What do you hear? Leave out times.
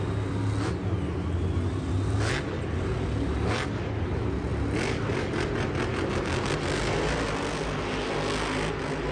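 Monster truck supercharged V8 engines running loud and revving up and down, with sharp bangs and knocks scattered through.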